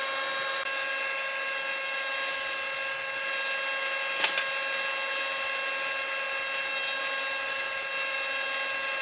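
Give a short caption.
Combination jointer-planer running with a steady motor and cutterhead whine while old pallet boards are pushed across the jointer. Each pass adds a hiss of wood being cut.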